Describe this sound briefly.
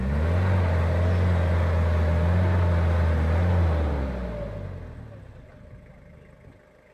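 Toyota Hilux SR5's 2.8 diesel engine labouring and revving up and down as the pickup climbs loose dirt in four-wheel-drive low range.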